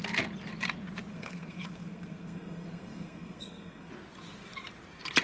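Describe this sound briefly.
Hinged wooden flaps on a display board being handled, giving several sharp wooden clacks.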